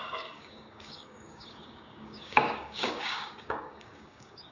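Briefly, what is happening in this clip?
A heavy kitchen knife chopping through a raw whole chicken on a wooden board.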